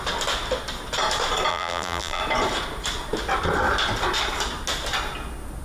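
A Rottweiler whining, over a steady low hum, with scattered short clicks and knocks.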